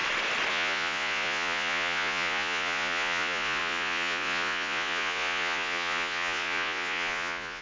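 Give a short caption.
Sliced plantains shallow-frying in hot oil in a frying pan, a steady sizzle.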